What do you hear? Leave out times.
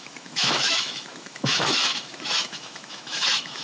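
Trampoline being bounced on, giving a short rustling, creaking noise from the springs and mat with each bounce.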